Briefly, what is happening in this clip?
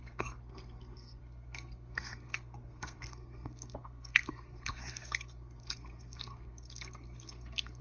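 Close-up eating sounds: wet chewing of mouthfuls of soft curry rice mixed with spicy canned tuna, with a metal spoon clicking and scraping in a stainless steel bowl between bites, over a steady low hum.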